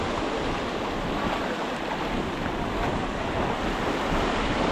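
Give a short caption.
Sea surf breaking and washing up the shore, with wind buffeting the microphone.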